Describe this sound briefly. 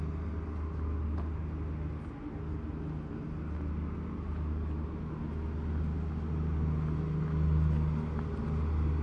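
An engine running steadily with a low, even hum that swells slightly a couple of times.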